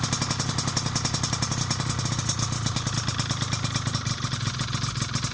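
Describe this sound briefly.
Piaggio Zip SP scooter's two-stroke engine with a Malossi 172 cylinder kit, PM59 expansion exhaust and 35 mm Keihin PWK carburettor, catching from a cold start and running at a fast idle.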